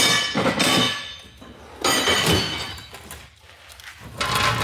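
Steel body hammers clanking as they are put down and knock together. There are sharp ringing clanks right away, another just under a second in, and two more about two seconds in, then faint handling noise near the end.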